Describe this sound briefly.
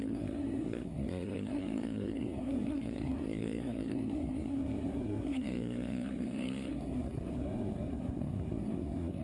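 Honda 450 sport quad's single-cylinder engine being ridden hard over sand, revving up in pitch again and again and dropping back as it shifts or lets off, with rumbling wind on the helmet-mounted microphone.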